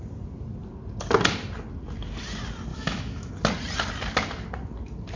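Hard plastic toy car knocking and clattering on a tiled floor, several sharp knocks, the loudest about a second in.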